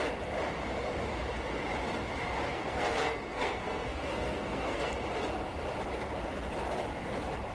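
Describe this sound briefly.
JR Kobe Line commuter train running at speed, heard from inside the carriage.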